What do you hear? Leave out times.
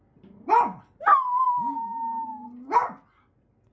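Senior wire-haired miniature dachshund howling over and over: about six howls, each opening with a sharp yelp and sliding down in pitch, with short yips between. The howling is a change from its old barking, which the owners put down to anxiety, loneliness and fear at being left behind as its hearing and sight fail with a brain tumour.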